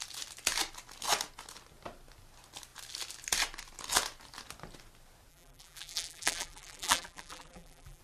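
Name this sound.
card pack wrapper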